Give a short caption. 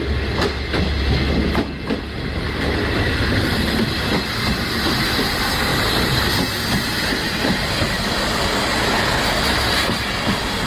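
JR Tokai KiHa 40-series diesel railcar moving along the track.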